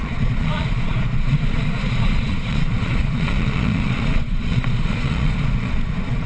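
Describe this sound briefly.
BMW 1M's 3.0-litre twin-turbo inline-six running hard at track speed, heard from inside the cabin with wind and road noise.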